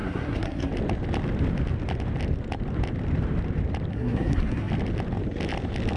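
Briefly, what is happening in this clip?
Heavy wind buffeting a GoPro Hero 3's microphone while skiing fast, a steady low rush, with skis scraping and chattering over packed snow.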